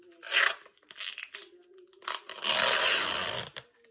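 Thin protective plastic film crinkling and rustling as it is peeled off a flat plexiglass motorcycle-helmet visor, in short bursts with a longer stretch about two and a half seconds in.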